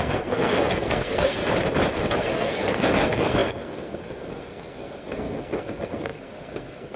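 Loud, steady rush of a sailboat's bow wave and spray as the hull drives through choppy water, with wind buffeting the microphone. About four seconds in it cuts abruptly to a quieter, duller rush of wind and water.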